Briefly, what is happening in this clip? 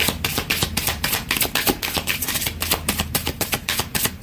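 Romance Angels oracle card deck being shuffled by hand: rapid flicking of card edges in long runs broken by short pauses.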